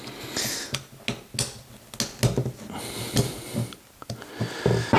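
Irregular small clicks and light taps of velomobile drum-brake shoes and their return spring being worked onto the brake plate by hand.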